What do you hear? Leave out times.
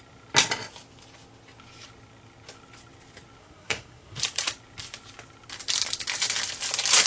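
Foil wrapper of a 2011-12 Rookie Anthology hockey card pack being torn open and crinkled.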